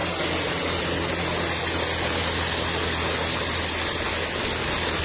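Tubewell pump running steadily with a low hum, and water gushing from its outlet pipe into the tank.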